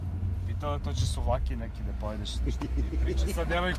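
Steady low drone of a moving Renault car, heard from inside the cabin, with people talking over it.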